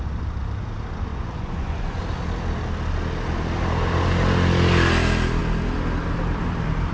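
Road traffic passing close: a van's engine and tyres swell to a peak about five seconds in and fade away, over a steady low rumble of traffic.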